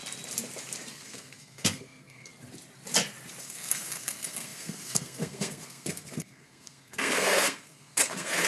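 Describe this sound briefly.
A long-handled garden tool scraping dead branches and debris across stone paving.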